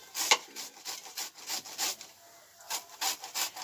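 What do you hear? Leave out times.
Food being grated by hand on a metal box grater over a plate.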